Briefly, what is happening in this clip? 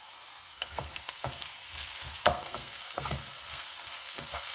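Diced potatoes sizzling in oil in a frying pan.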